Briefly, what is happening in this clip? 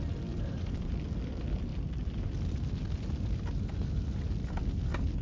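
Steady low rumble of distant battle, like far-off artillery.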